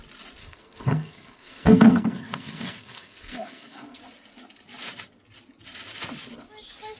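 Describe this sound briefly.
Wet dough being kneaded by hand in a plastic bowl, heard in short bursts between voices.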